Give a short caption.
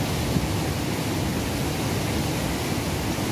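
Cold lahar from Mount Semeru flowing past: a fast, heavy flood of muddy water carrying rocks, heard as a deep, steady rushing noise.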